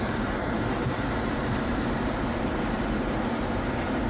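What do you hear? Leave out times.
Car driving, a steady road and engine noise heard from inside the cabin.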